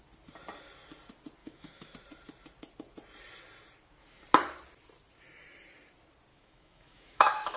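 Stainless-steel mixing bowls and a wire whisk clinking: a run of light, quick taps, one sharp metallic clank about halfway, and a short rattling clatter near the end as flour is added and whisking begins.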